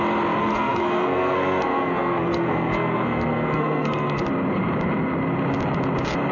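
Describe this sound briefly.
Vintage dirt-track race car's engine heard from inside the cockpit at racing speed, its pitch rising and falling as the throttle comes on and off through the laps. Frequent sharp clicks sound over it.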